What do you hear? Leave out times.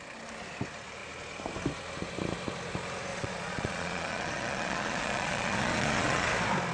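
Subaru Forester's engine running as the car crosses a dirt off-road track.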